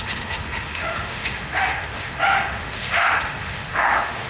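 Miniature Schnauzer puppy giving four short barks in quick succession, starting about one and a half seconds in.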